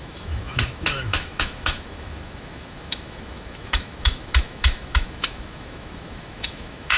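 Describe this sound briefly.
Sharp metallic clicks from hand tools working on a Holley carburetor as its front float bowl is taken off.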